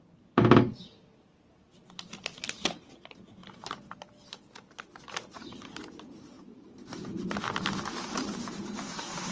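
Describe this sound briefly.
Paper-and-card protector sheet being peeled off a new electric guitar's neck and strings.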